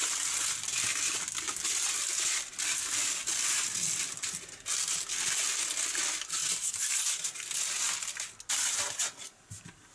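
Small plastic bags of diamond-painting drills crinkling and rustling as they are handled and moved about, in two long spells with a brief break about four and a half seconds in, stopping about nine and a half seconds in. A few faint light ticks follow.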